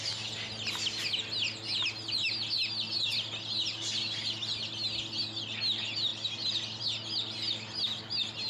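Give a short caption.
A flock of 13-day-old chicks peeping continuously, many short, high, downward-sliding cheeps overlapping. A steady low hum runs beneath.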